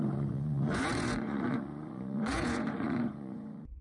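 Car engine revving: two quick blips of the throttle about a second and a half apart, the pitch rising each time over steadier running, then dying away near the end.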